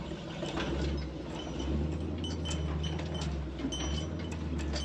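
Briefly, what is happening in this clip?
Off-road tow truck's engine running at crawling speed, its pitch and load rising and falling.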